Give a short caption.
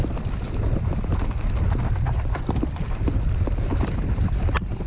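Wind noise on an action camera's microphone while descending a rough dirt trail on a Polygon Siskiu full-suspension mountain bike.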